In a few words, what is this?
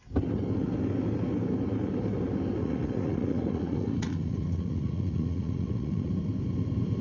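gas furnace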